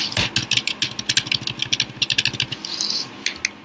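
Typing on a computer keyboard: a quick, irregular run of key clicks, with a couple of louder clacks in the first half-second.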